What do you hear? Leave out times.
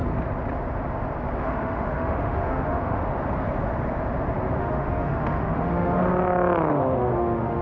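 Steady road and engine noise of a car being driven.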